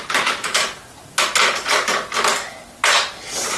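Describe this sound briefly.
Small plastic trays, containers and tools being handled on a wooden table.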